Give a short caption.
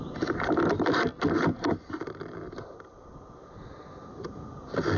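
Scraping and rustling handling noise from an airsoft sniper rifle carrying a scope camera as it is shifted against cover, in several rough bursts.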